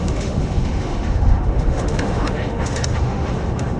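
Spinning reel being cranked to bring in a small hooked bass, with a few light clicks, under a steady low wind rumble on the microphone.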